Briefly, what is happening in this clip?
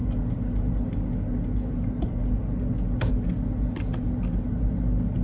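Small clicks and taps as an iPhone XR logic board is fitted and pressed down into its housing by hand.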